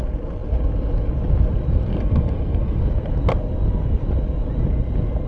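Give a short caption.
Steady rumble of wind and road noise picked up by a seatpost-mounted camera on a road bike riding at race speed, with a faint steady hum.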